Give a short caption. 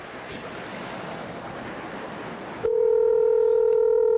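Telephone ringback tone heard over the studio phone line while the dialled number rings unanswered.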